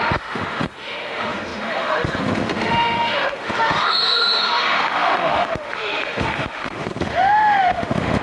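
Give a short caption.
Basketball game in a gym: spectators' voices talking and calling out, over a ball bouncing on the hardwood and sneakers squeaking on the court.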